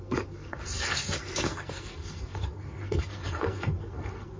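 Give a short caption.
Paper, cardboard and plastic wrapping being handled: a ring-binder photobook closed and slid into its cardboard box, with soft rustling and a few light knocks.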